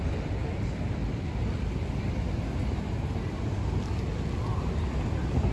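Wind buffeting the microphone of a handheld camera as it moves through an open plaza: a steady low rumble over faint outdoor background noise.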